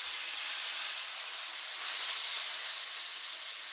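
Ground tomato puree sizzling steadily in hot oil with browned onions in a karahi wok: the wet puree has just hit the hot oil and is boiling off as steam.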